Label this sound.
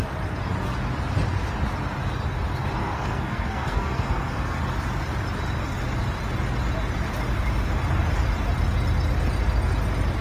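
ambient noise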